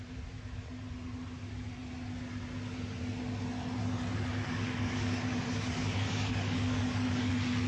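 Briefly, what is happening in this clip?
Cessna Conquest II's twin Garrett TPE331 turboprop engines running at taxi power: a steady propeller drone with a hissing whine.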